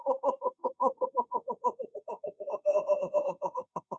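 A woman's forced, rapid 'ha-ha-ha' laughter, about seven beats a second, kept up on one long exhalation as a laughter yoga exercise to empty the lungs of stale air.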